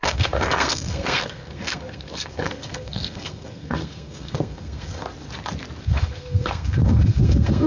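People's footsteps on a gravel lane, a loose run of irregular scuffs and steps. A louder low rumble builds near the end.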